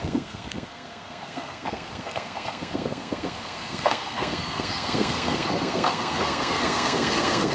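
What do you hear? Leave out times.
Kanto Railway KiHa 2400-series diesel railcar running close past.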